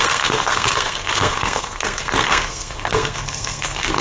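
Dry, chunky potting mix with perlite crumbling off a Hoya's root ball and falling onto a cloth-covered table, with irregular dry crackling and rustling as the roots are shaken and worked by hand. The mix and roots are very dry, the roots ruined by dry rot.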